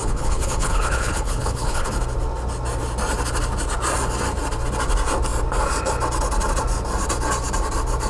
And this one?
Sound effects > Objects / House appliances
A pencil writing.